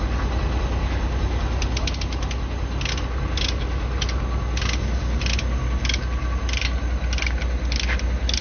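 A ratchet chain binder on a bulldozer's tie-down chain is cranked with a quick run of clicks, then sharp ratchet clicks about twice a second. A steady low engine hum runs underneath.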